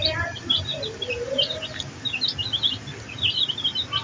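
A small flock of baby chicks peeping: a busy, overlapping flurry of short, high chirps, with a few fainter, lower calls in the first second or so.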